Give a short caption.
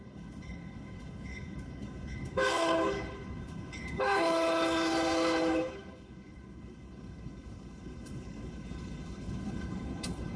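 Nathan K3LA three-chime air horn on a BNSF diesel locomotive sounding the grade-crossing signal: long, long, short, long.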